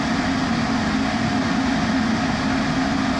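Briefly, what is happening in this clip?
Kettle heating water: a steady, loud rushing hiss with a low hum underneath.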